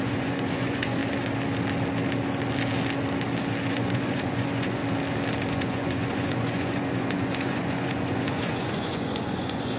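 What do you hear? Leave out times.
Shielded metal arc (stick) welding on steel pipe: the arc of a 7018 electrode crackles and sizzles steadily through a cover pass.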